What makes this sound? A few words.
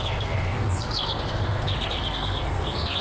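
bird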